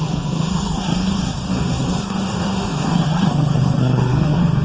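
A vehicle engine running steadily, a low pulsing hum that grows louder after about three seconds.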